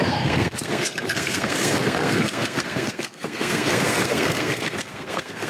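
A collapsible avalanche probe being pulled out and assembled, its metal sections rattling and clicking together as they are drawn up on the cord, over a steady rushing noise.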